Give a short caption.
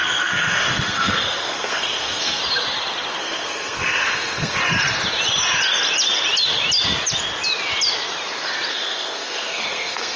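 Small songbirds singing: repeated phrases of rapid, falling notes run together in quick series.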